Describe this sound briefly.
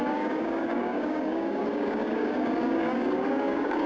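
A pack of superbike racing motorcycles at speed, several engines running at once with overlapping pitches that drift slowly up and down.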